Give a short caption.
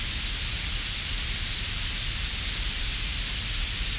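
Steady, even hiss with a low rumble underneath, unchanging throughout: noise from a cheap action camera's microphone, with no motor whine or impacts standing out.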